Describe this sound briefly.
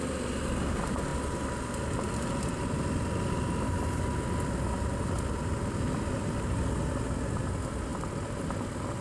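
Motorcycle engine running steadily at low speed while the bike rides over a loose gravel track, with tyre noise on the gravel.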